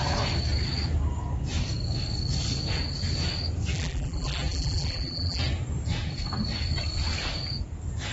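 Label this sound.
insect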